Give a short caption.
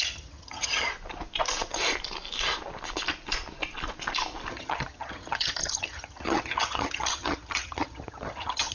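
A person biting and chewing braised pork belly with the microphone close to the mouth: a dense, continuous run of short mouth clicks and smacks.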